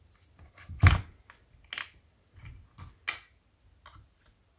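Handling clicks and knocks from a JBC soldering station and its handpiece cable connector being worked at the station, with one sharp knock about a second in and several lighter clicks after it.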